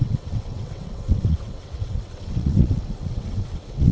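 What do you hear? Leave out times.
Wind buffeting the microphone outdoors.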